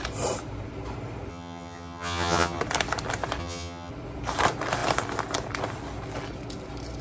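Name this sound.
plastic bag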